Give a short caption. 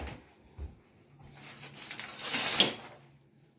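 Scattered household knocks and clicks, like a door or cupboard being handled.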